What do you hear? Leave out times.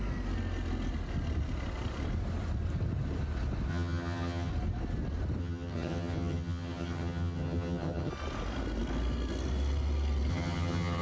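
A Caterpillar 938G wheel loader's diesel engine runs steadily as a deep, loud drone while the machine works.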